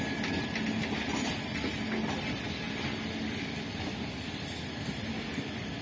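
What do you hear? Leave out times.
Passenger coaches of an arriving express train rolling along the track, a steady rumble of wheels on rail with scattered clicks as the wheels pass over rail joints.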